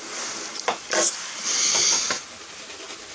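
Freshly sharpened colored pencil on sketchbook paper: two light taps, then a brief scratchy rub of the lead about one and a half seconds in.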